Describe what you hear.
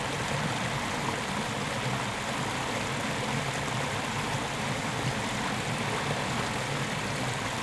Soundscapes > Nature
Concrete boxes waterfall
Water flows through rectangular concrete boxes. Park, river bank. 2025-09-20 16.37.56 Stereo. Recorded on a mobile phone.
nature, water